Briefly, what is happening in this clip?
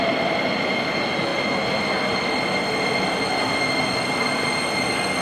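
Keisei 3000 series electric train pulling in and slowing to a stop, its Toyo IGBT-VVVF inverter whining under braking over a steady rumble of wheels on rail.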